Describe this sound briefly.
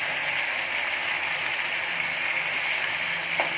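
Thick chicken curry gravy sizzling in a nonstick pan while a steel ladle stirs it.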